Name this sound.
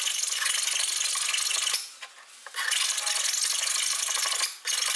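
metalworking tools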